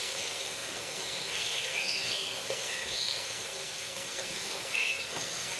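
Spatula stirring thick macaroni and cheese in a nonstick frying pan: scattered short, high squeaky scrapes over a steady hiss from the portable gas stove's burner.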